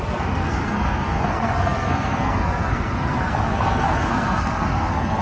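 Steady outdoor city background noise: a low rumble of road traffic.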